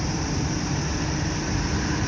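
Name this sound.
diesel railcar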